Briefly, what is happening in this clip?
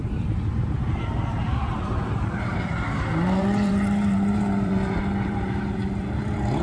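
Drift cars sliding through the course.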